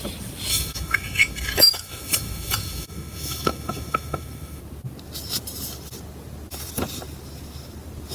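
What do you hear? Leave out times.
Metal clicks and light scraping from handling a Zippo-style windproof lighter as its chimney insert is slid out of the case.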